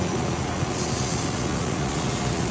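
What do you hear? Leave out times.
EMAG VL-3 inverted vertical CNC lathe running, its spindle head traversing back and forth. There is a steady machine hum, and a thin high whine comes and goes several times with the moves.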